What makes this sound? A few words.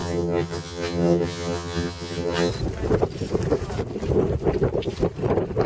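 wind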